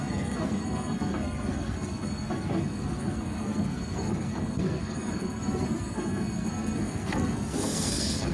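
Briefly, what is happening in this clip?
Railway station ambience heard from an overhead walkway.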